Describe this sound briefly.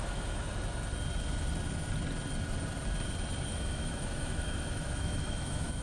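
Helicopter in flight: steady rotor and engine noise with a constant high turbine whine over it.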